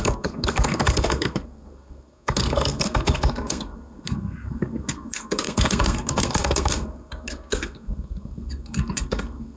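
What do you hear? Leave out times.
Computer keyboard typing in bursts of keystrokes separated by short pauses.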